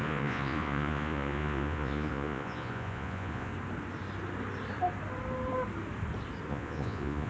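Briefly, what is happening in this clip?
Light Brahma chickens making soft, low, repeated clucking calls over a steady low rumble.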